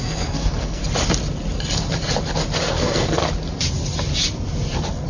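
Light rustling and scraping of a plant, its root ball and soil being handled and set into a planter, over a steady low rumble.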